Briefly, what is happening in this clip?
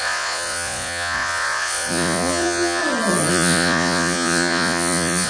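Cordless Wahl pet clippers buzzing steadily through a Siberian forest cat's matted coat, while the cat growls in anger at being clipped.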